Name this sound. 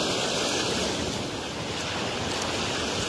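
ocean surf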